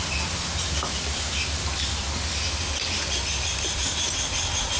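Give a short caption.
Light clinks of spoons against ceramic bowls and plates while eating, a few scattered clicks over a steady low hum, with faint high-pitched twittering in the background.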